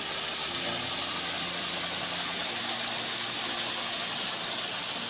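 Small waterfall pouring over rocks into a shallow pool: a steady rush of splashing water, with faint steady humming tones underneath.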